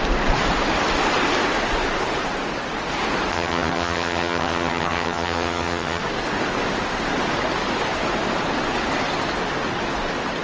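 Rushing white water: the steady, churning rush of river rapids, fading near the end.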